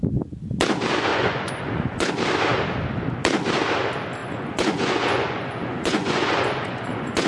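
Ohio Ordnance BAR M1918A3 rifle in .30-06 fired from the shoulder: six single shots at an even pace, about 1.3 seconds apart, each with a short ringing tail.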